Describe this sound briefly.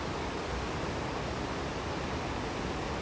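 Stillaguamish River water rushing over rocks and falls.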